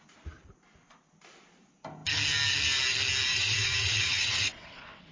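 Angle grinder with a thin cut-off disc cutting a steel bar held in a vise: a loud, steady cut of about two and a half seconds, starting and stopping abruptly. A few light clicks come before it, and a sharp knock near the end.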